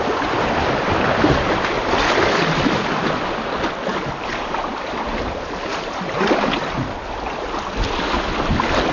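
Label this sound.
river water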